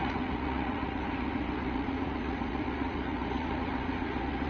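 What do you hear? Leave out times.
Komatsu mini excavator's diesel engine running steadily while the arm and bucket are worked.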